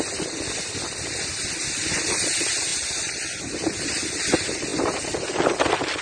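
Wind buffeting the microphone during a downhill ski run, with skis scraping over the packed, rutted snow. A few louder scrapes come past the middle.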